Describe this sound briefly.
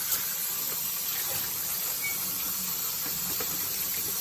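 Tap water running steadily into a stainless steel kitchen sink as ceramic mugs are rinsed.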